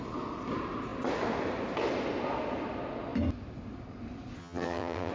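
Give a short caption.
Tennis ball struck by racquets and bouncing during a doubles rally on an indoor hard court.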